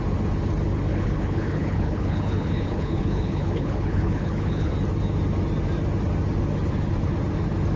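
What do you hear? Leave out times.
Fishing boat's engine running steadily: an even, unchanging drone with no starts, stops or changes in speed.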